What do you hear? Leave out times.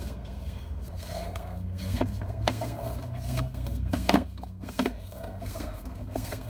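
Sewer inspection camera push cable being fed down a drain line: a steady low rumble with scattered sharp knocks and rubbing clicks.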